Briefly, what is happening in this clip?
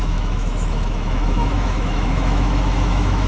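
Diesel engine of a Peterbilt 389 roll-off truck running steadily under way, heard from inside the cab, with road noise from the rutted dirt track.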